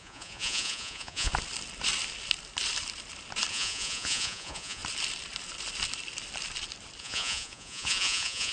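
Footsteps crunching through dry grass and patches of crusty old snow at a steady walking pace, a rustling crunch with each step. One sharp knock about a second in.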